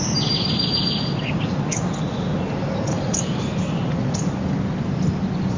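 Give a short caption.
Birds calling.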